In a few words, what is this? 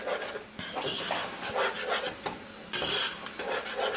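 stirring pot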